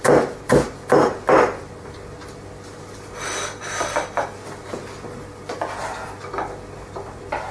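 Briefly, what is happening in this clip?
A chef's knife slicing capsicum on a wooden chopping board.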